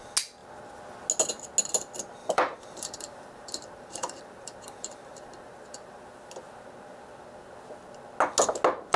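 Sharp metal clicks and clinks of a small SMA torque wrench being worked on a connector and a steel bench vise. There are a few separate clicks, the loudest about two and a half seconds in, and a quick cluster of them near the end.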